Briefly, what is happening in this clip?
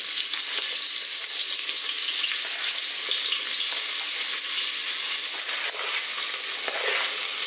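Diced carrot and onion frying in butter in a stainless steel pot, a steady sizzle that sets in abruptly. A wooden spatula stirs and scrapes the vegetables across the pot bottom, with frequent small knocks and clicks.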